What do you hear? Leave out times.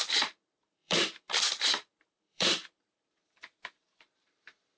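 Worker Seagull spring-powered foam dart blaster, with a 310 mm barrel and its long spring, fired repeatedly.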